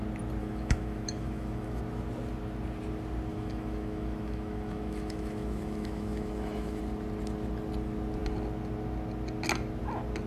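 Light metallic clicks of screws and the exhaust manifold being handled as it is fitted to a Maytag 72 twin-cylinder engine, two small clicks about half a second in and a sharper clink near the end, over a steady background hum.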